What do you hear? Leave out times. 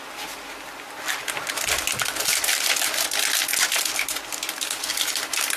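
A foil Topps Match Attax booster pack being crinkled and torn open by hand. A few faint clicks come first.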